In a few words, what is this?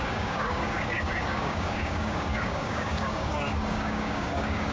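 ambient noise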